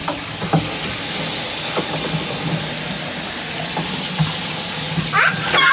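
Tap water running into a stainless steel sink, a steady hiss, with a child's brief high-pitched voice near the end.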